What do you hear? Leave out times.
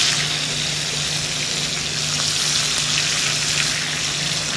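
Raw shrimp sizzling in a skillet of hot butter and canola oil as they are laid into the pan.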